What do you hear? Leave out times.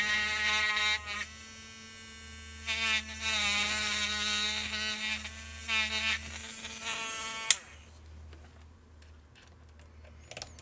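Small handheld electric hobby drill running with a steady whine while drilling a hole into a plastic action-figure part.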